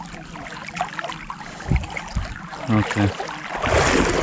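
Shallow muddy floodwater sloshing and splashing as someone wades through it, the splashing getting much louder in the last second or so.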